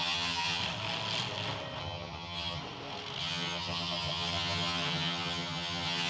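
Demolition derby car engines running loudly in a mud pit, one car driving through the mud and throwing up spray.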